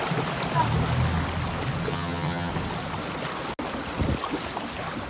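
Speedboat engine throttled back to a low idle as the boat slows to come in to shore, under an even hiss of water noise.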